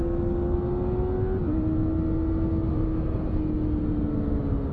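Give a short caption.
Sport motorcycle engine under way, its pitch climbing in long pulls and dropping sharply at each gear change, several times, over a steady rush of wind.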